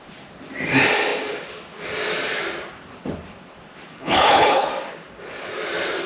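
A man breathing hard through a set of TRX tricep extensions, with a loud exhale about a second in and another about four and a half seconds in, and quieter breaths between them.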